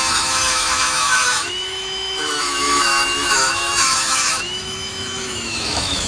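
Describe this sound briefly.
A handheld power tool running at high speed, with a steady whine, cutting away part of a fin beside the ignition coil in repeated short passes.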